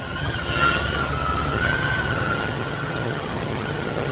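Micro FPV drone's brushless motors whining, the pitch wavering up and down with the throttle, with a brief louder surge about half a second in.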